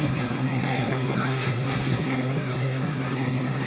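Cabin air-conditioning of a parked Airbus A320 running with a steady low hum, with a few faint clicks over it.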